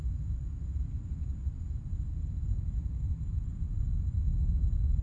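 Deep, steady rumble of the Falcon 9's nine Merlin first-stage engines in flight, growing slowly louder.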